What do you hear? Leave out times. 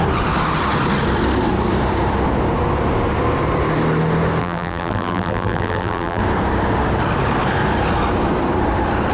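Go-kart engine running hard in a race.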